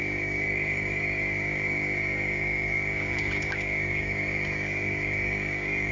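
Steady low hum with a constant high-pitched tone over it, and a few faint light clicks a little past halfway.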